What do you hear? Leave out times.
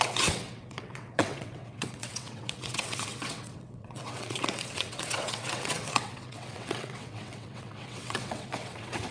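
Brown paper wrapping crinkling as it is unwrapped by hand, in irregular rustles all through.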